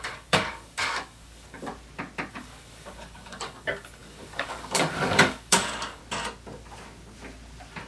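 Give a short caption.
Irregular clicks and light knocks as hands work the clamp screws and bar of a watercolor paper stretcher frame, tightening them down on the folded paper edge.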